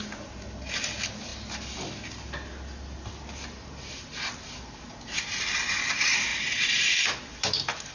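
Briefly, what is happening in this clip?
A small cardboard box being opened by hand.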